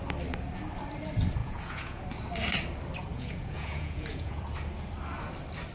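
Hand squeezing and mixing pakhala, cooked rice soaked in water, in a steel bowl: soft wet squelches and drips, with a sharp click about two and a half seconds in.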